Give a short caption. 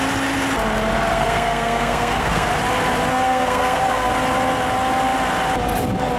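Vehicle engine running at a steady pace with a constant hum.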